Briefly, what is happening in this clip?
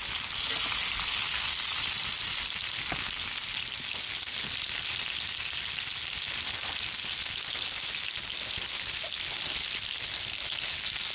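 Conecuh smoked sausage links frying in a cast iron pan, a steady, dense sizzle.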